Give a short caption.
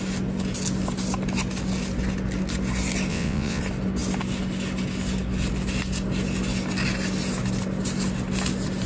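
A sheet of origami paper being handled, folded and creased by hand: soft rustling and crinkling, over a steady low hum.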